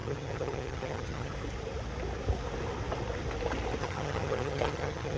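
Sea water lapping and washing softly against shoreline rocks, a steady low wash of moving water.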